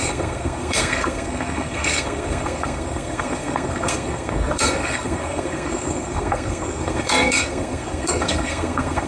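Metal spatula stirring a meat and vegetable mixture in a skillet, clinking and scraping against the pan every second or two, the loudest clink about seven seconds in.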